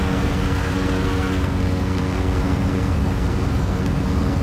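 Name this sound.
aircraft engine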